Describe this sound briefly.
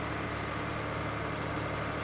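Crawler dozer's diesel engine running steadily as the machine moves.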